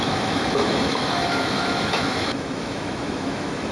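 HP OfficeJet Pro 9015 inkjet printer running its power-on initialization: a steady mechanical whir with a few faint clicks, which drops quieter about two and a half seconds in.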